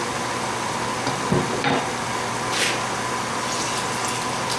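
Lime halves being squeezed in a handheld citrus press, with a soft knock and two short clicks in the middle, over a steady low room hum.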